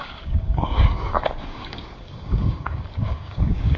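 Water splashing and sloshing as a hooked trout is scooped from the lake into a landing net, with dull low thumps.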